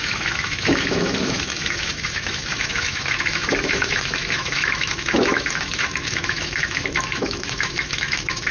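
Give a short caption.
Hot oil in a wok crackling and sizzling around batter-coated shrimp as they fry, with a few short scrapes and knocks of a metal spatula against the wok as the shrimp are lifted out.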